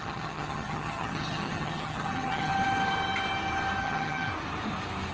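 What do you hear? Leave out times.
Ashok Leyland tipper truck's diesel engine running steadily, heard inside the cab as the truck reverses.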